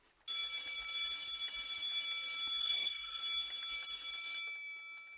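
School bell ringing: it starts abruptly, rings steadily for about four seconds, then stops and fades out as it rings down.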